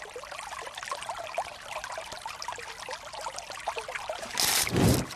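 Small stream trickling and babbling over rocks, a steady patter of many small water sounds. Near the end a sudden loud rush of noise lasts under a second.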